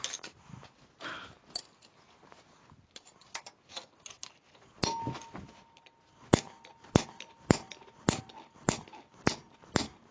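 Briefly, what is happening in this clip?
Hammer blows on a handled hot-cut chisel driven into a glowing square steel bar on an anvil.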